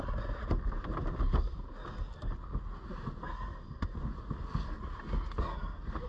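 Two grapplers scuffling on a car's back seat: bodies rubbing and bumping against the upholstery and interior, with frequent dull knocks and low rumble close to the microphone.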